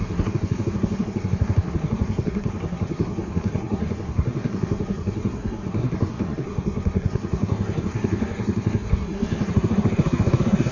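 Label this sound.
vehicle engine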